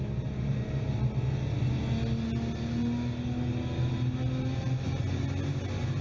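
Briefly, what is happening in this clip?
Nissan Skyline R32's RB straight-six race engine heard from inside the cabin, pulling hard up through the gears. Its pitch climbs and drops back at each upshift, several times, over a steady low drone of road and cabin noise.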